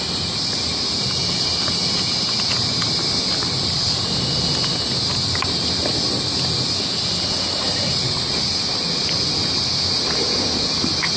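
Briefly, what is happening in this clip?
Steady dusk chorus of insects trilling in several high-pitched bands that slowly swell and fade.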